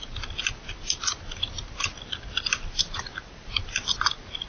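Computer keyboard typing: a run of light, quick key clicks at an uneven pace as a line of text is typed.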